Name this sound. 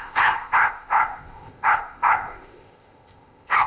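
dog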